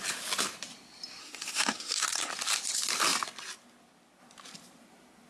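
Plastic treat-stick wrapper crinkling in a run of short, crackly bursts, loudest toward the middle, then stopping about three and a half seconds in.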